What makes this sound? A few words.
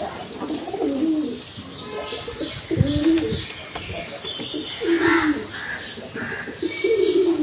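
pigeon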